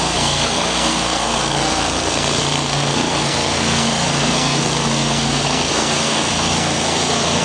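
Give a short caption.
Small single-driver quarter-scale pulling tractor's gasoline engine running hard under load as it drags a weight sled, a steady drone that holds one pitch.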